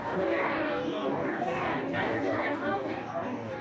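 Chatter of many people talking over one another, with no single voice standing out.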